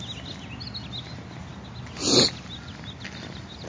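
A Weimaraner sniffing with its nose in the grass gives one short, sharp snort a little over two seconds in, with faint bird chirps behind.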